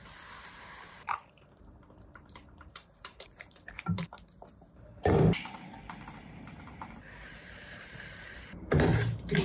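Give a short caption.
Close-miked kitchen sounds in quick succession.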